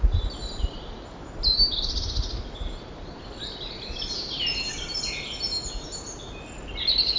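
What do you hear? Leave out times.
Wild birds singing and chirping: a steady run of short, varied high-pitched phrases.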